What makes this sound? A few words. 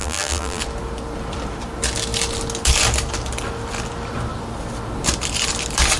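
card pack wrapper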